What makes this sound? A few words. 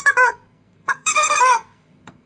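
squeeze toy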